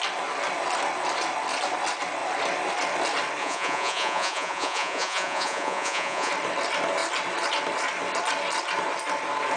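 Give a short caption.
Immersion blender running steadily in a glass measuring cup, emulsifying soy milk as oil is drizzled in to make eggless mayonnaise. It gives an even whir with many small clicks throughout.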